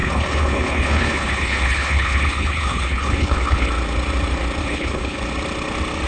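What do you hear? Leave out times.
Sodi kart's engine running at racing speed, heard from on board. Its pitch climbs over and over as it accelerates.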